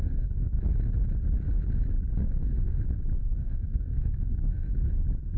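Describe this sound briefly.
Wind buffeting the microphone of a camera mounted on a moving motorcycle: a loud, steady low rumble.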